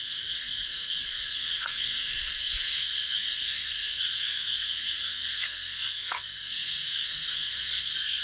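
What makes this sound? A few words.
insects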